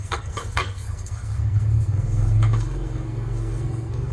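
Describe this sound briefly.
A sheet of origami paper being handled, folded and creased by hand: scattered short crackles and crinkles of the paper over a low, steady rubbing rumble.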